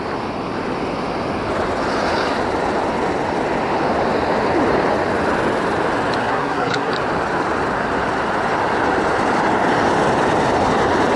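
Ocean surf breaking and washing over shoreline rocks, a steady rushing that swells louder in the second half.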